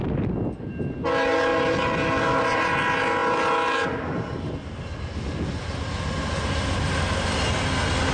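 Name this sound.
train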